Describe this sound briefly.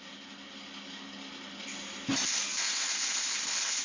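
Two tack welds on steel box-section framework.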